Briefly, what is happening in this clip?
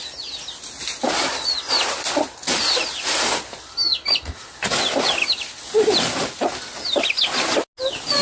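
Chickens clucking, with many short, high, falling cheeps throughout and scattered clicks and knocks.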